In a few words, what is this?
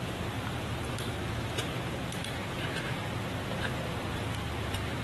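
circuit board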